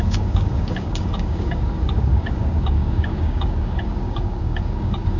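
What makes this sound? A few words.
turn signal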